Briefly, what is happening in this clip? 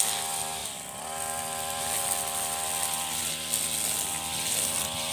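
Petrol brush cutter with a nylon trimmer line running at high revs as it cuts short grass.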